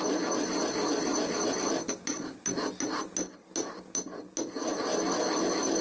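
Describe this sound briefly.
Pestle grinding blue vitriol (copper sulphate) crystals in a mortar.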